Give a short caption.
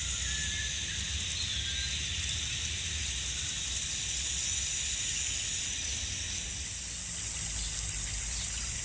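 Outdoor nature ambience: a steady high insect drone with a few short bird chirps scattered through it, over a low rumble.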